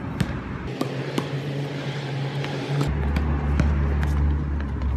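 A basketball bouncing on an outdoor court: a few separate sharp thumps at uneven intervals, the loudest about four seconds in, over a steady low background rumble.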